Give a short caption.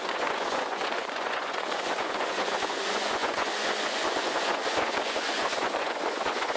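Jet ski running at speed: a steady, loud rush of engine, water jet and spray, with wind buffeting the microphone.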